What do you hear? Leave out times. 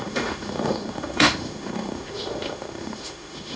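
Domestic cat purring steadily on a person's lap.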